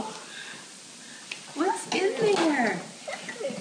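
A toddler vocalizing without words for about a second, its pitch gliding down, with a couple of light clicks mixed in.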